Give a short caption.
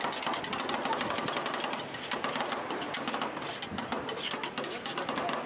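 Two metal spatulas chopping and tapping rapidly on a rolled ice cream cold plate, a fast, continuous metallic clatter. The ice cream base is being chopped and mixed as it freezes on the plate.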